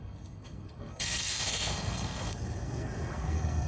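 A sharp burst of hiss that starts about a second in and stops abruptly a second and a half later, over a steady low rumble.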